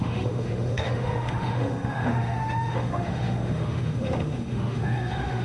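Metal spoon clinking and scraping against a glass bowl of broth, a sharp clink about half a second in and a few lighter taps later.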